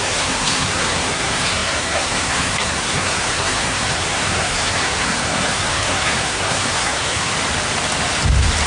Soundscapes > Urban
Sounds from outside and inside my room (recorded on an iphone 11)
Sounds from my room. The window was open and I Was watching a video on my pc. After a while I close the window and the soundscape changes